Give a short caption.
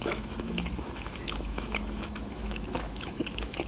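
Close-miked chewing of a fresh strawberry with whipped cream, with soft wet mouth clicks throughout.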